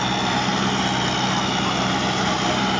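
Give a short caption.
Farm tractor's diesel engine running at a steady low hum while pulling a rotary tiller through flooded rice-paddy mud.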